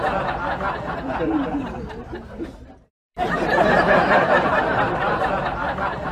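Crowd laughter and chatter, apparently a short added laugh track played twice with a brief silence between, cutting off shortly before the end.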